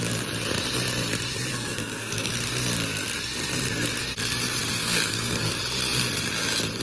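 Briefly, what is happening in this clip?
Motorised brush cutter running steadily while cutting long grass, its engine pitch wavering slightly as the head sweeps.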